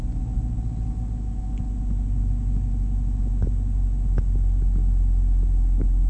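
2016 Camaro SS's 6.2-litre LT1 V8 idling just after a warm start, heard from inside the cabin, with its NPP dual-mode exhaust valves held open by the pulled fuse 51. A steady low idle that grows slightly louder, with a few faint clicks, and it cuts off suddenly near the end.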